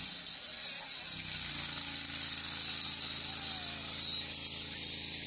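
Portable fire pump's small engine running, settling into a steady, even pitch about a second in as the pump takes up its work during a fire attack.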